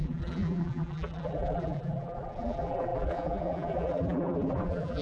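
Skateboard wheels rolling on rough asphalt, a steady rumble that gets louder about one and a half seconds in and keeps going almost to the end.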